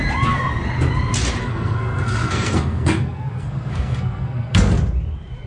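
Fire-truck ride car rolling with a steady low rumble and several sharp knocks and clanks, the loudest near the end.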